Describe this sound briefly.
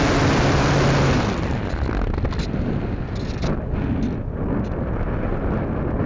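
Wind rushing over a camera on a Radian electric powered glider.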